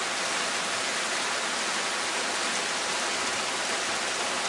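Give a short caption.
Mountain stream cascading over boulders.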